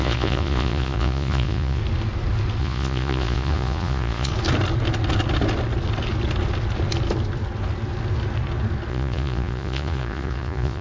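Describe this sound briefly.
Wind buffeting the microphone of a camera on a moving bicycle: a steady low rumble and rush.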